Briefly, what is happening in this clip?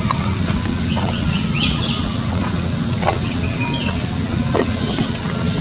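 Steady high-pitched drone of insects over a low background rumble, with occasional short rising-and-falling calls and two sharp clicks.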